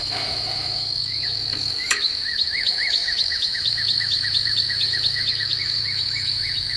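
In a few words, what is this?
insects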